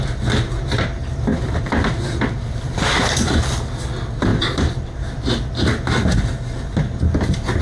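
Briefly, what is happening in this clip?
Irregular clicks, taps and light knocks of objects being handled, over a steady low hum.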